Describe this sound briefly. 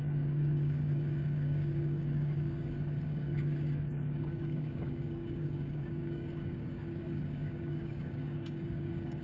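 Boeing 737-800's CFM56 jet engines heard from inside the cabin at taxi power: a steady low hum with two strong low tones over an even rush of noise.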